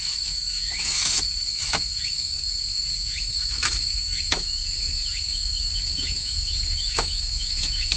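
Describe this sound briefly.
Steady high-pitched insect chorus (crickets or cicadas) in two constant tones, with scattered knocks and clacks of bamboo poles being handled and fitted into a shelter frame.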